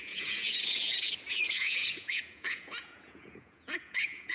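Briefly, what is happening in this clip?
Hamadryas baboons screeching.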